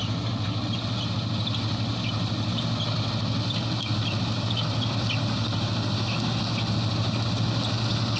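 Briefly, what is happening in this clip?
New Holland 8070 combine harvester running steadily while it harvests wheat: a continuous diesel engine and machinery noise with a low steady hum, growing gradually louder.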